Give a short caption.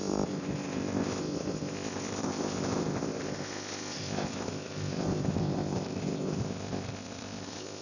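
Gasoline push lawn mower engine running steadily while cutting tall, rough grass, its sound rising and falling as the load changes.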